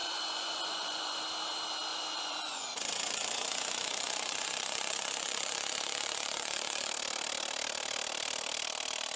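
Milwaukee M18 Fuel 3/4-inch cordless impact wrench driving a 200 mm coach bolt into a tree stump. For the first few seconds the motor spins the bolt with a steady whine, its pitch sagging slightly as the load builds. About three seconds in, the hammer mechanism starts impacting and keeps hammering continuously as the bolt is driven down into the wood.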